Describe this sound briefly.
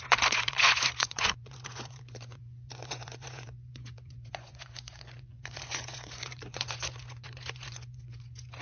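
Hands packing enamel pin orders: plastic bags and a bubble mailer rustling and crinkling, packaging tearing, and a plastic organizer box's latch clicking sharply, over a steady low hum.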